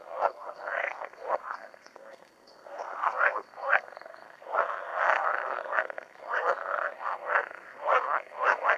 frogs chorus
amazing sounds of frogs weeding:)